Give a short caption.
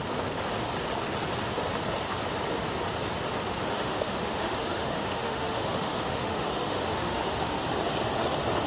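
River rapids.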